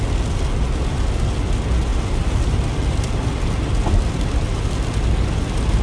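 Steady road noise heard inside the cabin of a Hyundai Veracruz SUV cruising on a wet motorway: a continuous low tyre and engine rumble.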